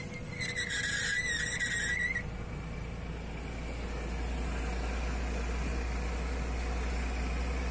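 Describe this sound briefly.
Semi-truck's diesel engine running steadily at low speed on a rough dirt road, heard from inside the cab.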